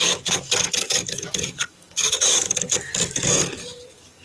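A metal spoon digging into and scooping up a freezer's thick frost build-up, the packed ice crystals crunching: a quick run of crisp crackles, then two longer scrapes, dying away near the end.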